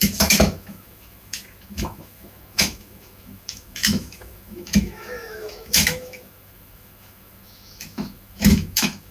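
Irregular metal clicks and knocks as a UPVC door lock gearbox is handled and fitted onto its steel locking rail, the loudest knock near the end. A faint short wavering tone sounds about five and a half seconds in.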